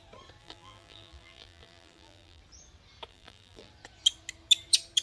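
Newborn macaque giving a quick run of about five short, high-pitched squeaks, starting about four seconds in.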